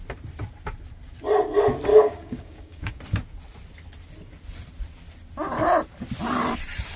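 Three-week-old Central Asian Shepherd puppies whimpering and yelping in short bursts: a quick run of yelps about a second in, then two louder cries about five and a half seconds in, with faint rustling in the straw bedding between.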